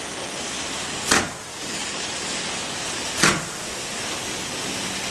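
Two sharp firework bangs about two seconds apart, each dying away in a brief echo.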